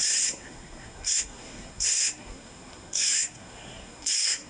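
Fishing reel drag giving line in five short rasping bursts, about one a second, as a hooked fish pulls against the bent rod.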